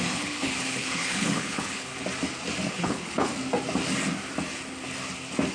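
Sliced maxixe (West Indian gherkins) sizzling in an aluminium pot while being stirred with a wooden spoon, with a steady frying hiss and several sharp knocks of the spoon against the pot, the loudest about three and a half seconds in.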